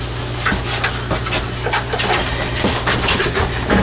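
Scattered light knocks, clicks and rattles from glass sliding shower doors and their metal track being carried by hand, busier in the second half, over a steady low hum.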